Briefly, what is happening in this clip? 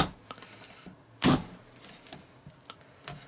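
Water-filled squishy splat-ball toys slammed down by hand onto a tabletop: six sharp wet slaps at uneven intervals.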